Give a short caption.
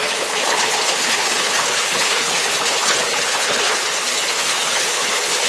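Truck-mounted wood chipper chipping whole logs fed in by a crane grapple: a loud, continuous grinding, shredding noise.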